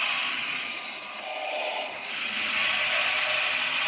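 Water softener control valve going into a manual regeneration, its drive motor and gears running with a steady noise that dips briefly about a second in and then picks up again.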